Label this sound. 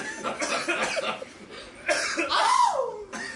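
coughing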